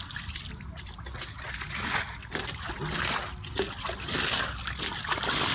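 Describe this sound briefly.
Muddy water splashing and trickling as a metal bowl scoops and flings water out of a shallow mud pit, with boots sloshing in the mud.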